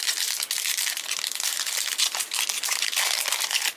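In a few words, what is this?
plastic wrapper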